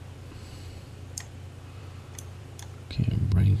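A few faint computer mouse clicks, spaced about a second apart, over a low steady hum, as a curve is edited in 3D software. A man's voice starts near the end.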